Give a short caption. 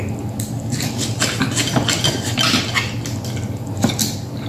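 Metal knife and fork cutting chicken on a plate: a run of faint small clicks and scrapes.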